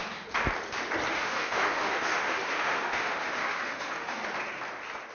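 Audience applauding: clapping starts about half a second in, holds steady, then thins out near the end.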